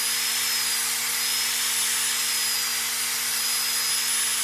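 Handheld power sander with a foam-padded sanding disc working the outside of a wooden bowl as it turns on a lathe: a steady whirring hiss with a faint high motor whine, cutting off suddenly at the very end. A low steady hum runs underneath.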